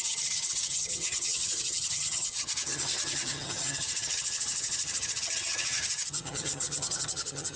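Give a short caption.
Toyota Fortuner rear brake disc being sanded by hand with an abrasive sheet: quick back-and-forth scratchy rubbing strokes across the braking face, cleaning off dirt and rust.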